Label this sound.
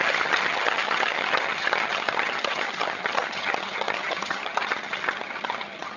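audience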